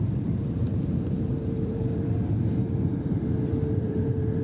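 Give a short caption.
Steady cabin noise of a jet airliner in flight: the engine drone and rush of air, with a held steady tone over it.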